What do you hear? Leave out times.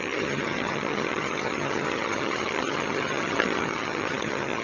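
Steady wash of small surf breaking on a sandy beach.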